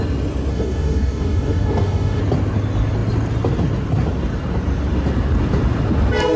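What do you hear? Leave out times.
Passenger diesel locomotive horn sounding a chord of several tones.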